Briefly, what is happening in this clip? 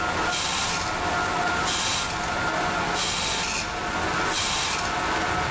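Grinding wheel of a roll and stabilizer grinder grinding the blade of a rotating oil-field stabilizer, with coolant spraying.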